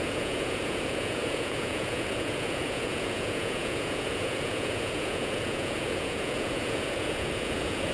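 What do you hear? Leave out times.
Waterfall rushing steadily as it cascades down a sloping rock face.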